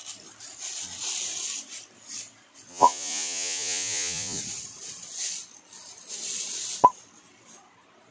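Clear plastic wrapping crinkling and rustling as a folded tripod is worked out of it. Two short pops about four seconds apart are the loudest sounds.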